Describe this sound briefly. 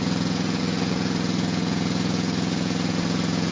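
Small engine of a Struck MagnaTrac mini crawler dozer running steadily at a fairly fast speed.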